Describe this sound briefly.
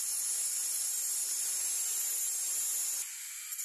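Handheld electric angle grinder with its disc grinding a stone statue: a loud, hissing grind of the disc on stone.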